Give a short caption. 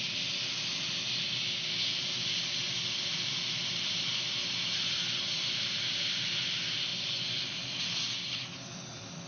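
High-speed dental drill hissing as it cuts out an amalgam (mercury) filling, with the high-volume suction running steadily underneath.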